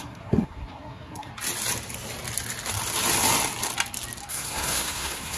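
Clear plastic bag crinkling and rustling as a lightstick is slid out of it by hand, loudest about halfway through.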